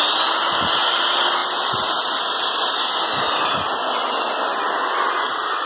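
Old corded 13 mm electric drill, a low-speed model rated about 1100 rpm, running with no load: a steady motor and gear noise with a faint high whine that rises and then falls. It winds down near the end.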